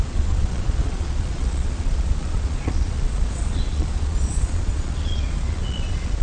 Le vieux fort de lîle Chausey face à la mer, Granville, France - 010 AMB ILE CHAUSEY MER CALME MAT DE BATEAU EN METAL OISEAUX GOELANDS INSECTES AVION MIX PRE 6 HAUN MBP 603 CARDIO ORTF -42LUFS